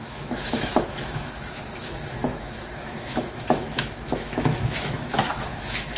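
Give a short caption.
A gloved hand rubbing spice seasoning into raw fish on a ceramic plate: faint soft rubbing with scattered light taps and clicks.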